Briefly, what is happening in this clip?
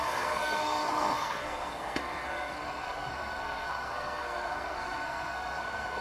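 Handheld electric heat gun blowing a steady rush of hot air with a faint whine.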